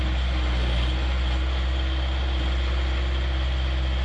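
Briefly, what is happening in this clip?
Bobcat S175 skid steer loader's diesel engine running steadily, with a steady high whine over the low engine note.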